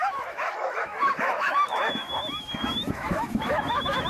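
A team of harnessed sled dogs barking and yipping, many overlapping yelps at once, with one long high whine held for about a second near the middle.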